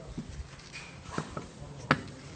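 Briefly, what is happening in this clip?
Screwdriver tip scraping and clicking against the crimped metal rim of a propeller-shaft dust boot as the crimp is pried up bit by bit around its circumference. There are a few sharp metal clicks among light scraping.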